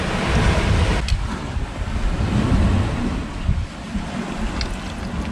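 Wind rumbling on the microphone over a steady outdoor hiss, with a brighter hiss in the first second and a few faint clicks.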